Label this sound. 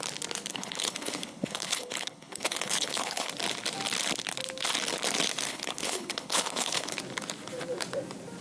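plastic bag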